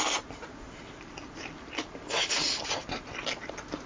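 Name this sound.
noodle slurping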